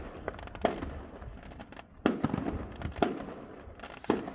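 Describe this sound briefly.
Fireworks.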